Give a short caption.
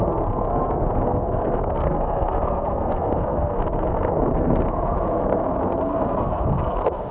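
Wind rushing over the microphone of a camera on a moving bicycle, with low road and tyre rumble from riding on asphalt. The noise is loud and steady.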